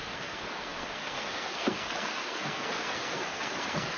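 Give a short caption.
Rushing whitewater of a brook's class II rapids, heard from a canoe moving through them: a steady dense splashing hiss, with a dozen or so short low thumps scattered through it.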